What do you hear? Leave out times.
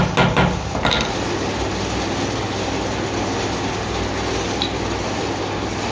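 Hammer tapping a rubber oil seal into the piston water pump's cast bearing housing.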